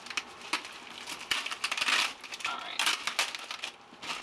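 Plastic packaging crinkling and rustling as it is pulled open by hand, in irregular crackles that are loudest around the middle.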